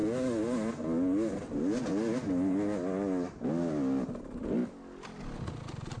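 Enduro motorcycle engine heard close up from the rider's onboard camera, revving up and down with the throttle on a steep forest climb. About four and a half seconds in it drops to a low, uneven run.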